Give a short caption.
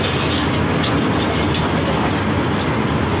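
A steady low mechanical hum over a wash of noise, with a few faint light metallic clinks from a thin light-gauge steel channel being handled.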